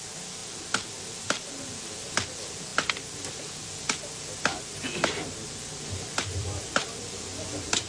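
Irregular sharp clicks and taps, one every half second to a second or so, of things being handled on a woven bamboo tray.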